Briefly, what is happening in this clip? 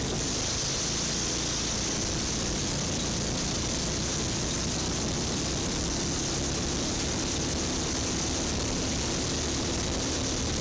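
Go-kart engine running at speed as the kart laps, heard up close from on board the kart; loud and steady throughout.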